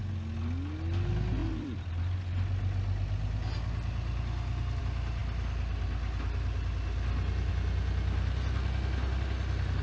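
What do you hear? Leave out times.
Pickup truck engine running at low speed while backing a livestock trailer.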